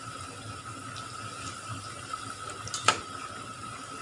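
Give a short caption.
Chicken nuggets deep-frying in hot oil in a stainless steel saucepan.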